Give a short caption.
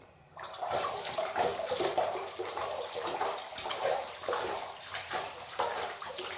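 Bathwater splashing and sloshing in a tub as hands scoop water over a cat standing in it.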